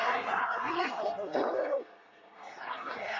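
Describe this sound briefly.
Chatter of many people talking over each other at once.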